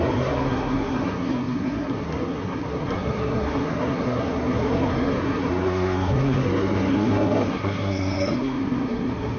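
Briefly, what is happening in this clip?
Porsche 911 GT3's flat-six engine heard from inside the cabin, revving up through the gears.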